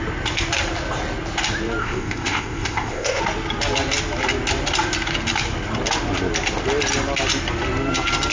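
Irregular sharp clicks and taps throughout, over a low murmur of voices and a faint steady hum.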